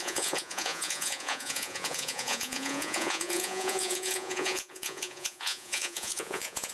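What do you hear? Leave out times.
Hand tools clicking and clinking on steel: water-pump pliers and a spanner working the nuts and bolts of a stainless steel knife-grinding jig as it is tightened together. Rapid, irregular small metallic clicks and knocks throughout.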